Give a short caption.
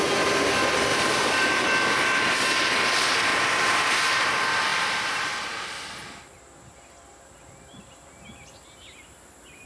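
A freight train of Herzog open hopper cars rolling past close by, its steel wheels rumbling and clattering on the rails with several steady squealing tones.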